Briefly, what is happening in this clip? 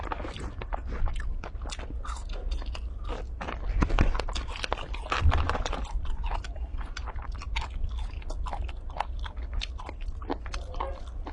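Close-up mukbang eating sounds: biting into and chewing pan-fried stuffed buns with crisp, browned crusts, in a dense run of crunchy bites and chews.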